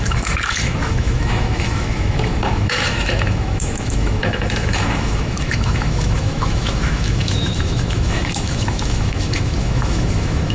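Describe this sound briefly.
Water in a plastic basin splashing and dripping as hands scoop and rub it over a baby monkey being bathed, in irregular small splashes and drips.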